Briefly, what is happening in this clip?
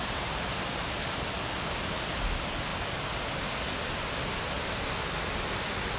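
The upper Kern River's rapids rushing: a steady, even wash of fast-flowing whitewater.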